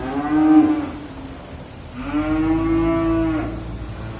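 Charolais cattle mooing in a crowded pen: three long moos, a short one at the start, a longer one from about two seconds in, and another starting near the end.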